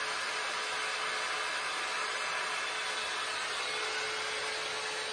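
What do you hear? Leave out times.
Babyliss hot air brush running steadily: a constant rush of blown air with a thin motor whine.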